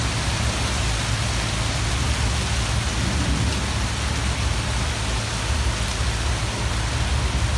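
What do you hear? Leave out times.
Steady rain falling on tree leaves, an even hiss with a low rumble underneath.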